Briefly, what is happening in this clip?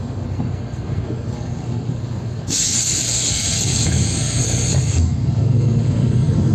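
Cabin of a NefAZ 5299 city bus under way.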